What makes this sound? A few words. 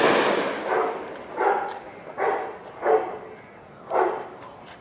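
dog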